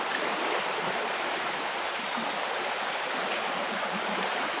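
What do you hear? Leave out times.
Shallow river flowing over a stony bed: a steady rush of water.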